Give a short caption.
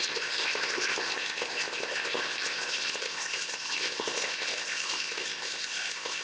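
Tap water running steadily into a basin, with draining water churning below the stream.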